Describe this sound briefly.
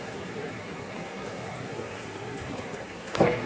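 Steady ventilation hum inside a railway coach, with scattered knocks and footsteps on the coach floor as someone walks the aisle.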